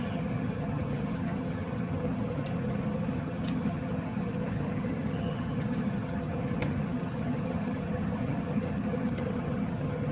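A steady machine hum with a constant low tone, unchanging throughout, with a few faint clicks and one sharper tap about six and a half seconds in.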